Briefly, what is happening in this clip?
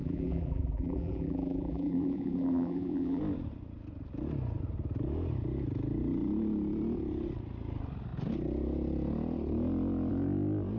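Motocross bike engine being ridden hard, heard from on board.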